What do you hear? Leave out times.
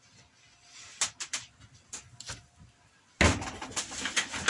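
Suede lining being handled and trimmed with a utility knife on a plywood bench: scattered rustles, scrapes and knocks between quiet stretches.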